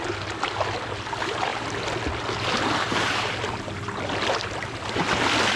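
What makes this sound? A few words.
water splashing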